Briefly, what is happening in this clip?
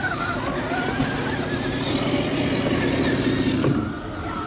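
Small electric motors and geared drivetrains of RC rock crawler trucks whining, the pitch rising and falling with the throttle as they crawl over dirt and roots.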